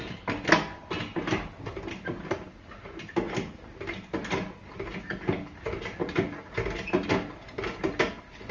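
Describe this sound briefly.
Hand ratchet clicking in quick, uneven strokes while the front strut's mounting bolts are tightened down.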